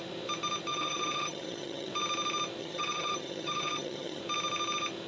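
Bench multimeter in continuity mode beeping in about seven short, stuttering bursts of a high-pitched tone as the probe touches the capacitors. The beep signals continuity to ground: the last two capacitors on the line are shorted.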